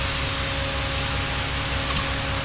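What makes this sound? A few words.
spray gun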